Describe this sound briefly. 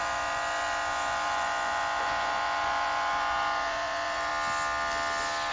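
Small cordless airbrush compressor's motor running with a steady, faint buzz, with a soft hiss of air from the airbrush now and then as paint is sprayed.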